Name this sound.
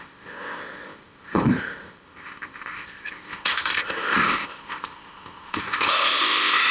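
electric drill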